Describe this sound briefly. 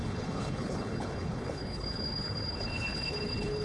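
Freight train of boxcars rolling past, steel wheels rumbling on the rails with high-pitched wheel squeal that comes and goes in drawn-out whines.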